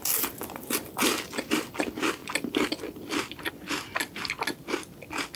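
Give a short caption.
Crisp crunching and chewing of a chocolate-coated Loacker wafer bar being bitten and eaten, close to the microphone.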